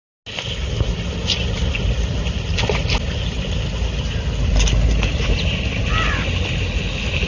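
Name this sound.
fishing rod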